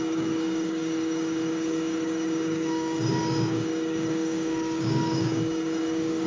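CNC mill spindle running with a steady whine as a small end mill cuts gear blanks. A low rumble from the cut rises twice, around the middle and near the end.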